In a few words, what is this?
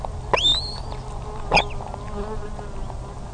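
osprey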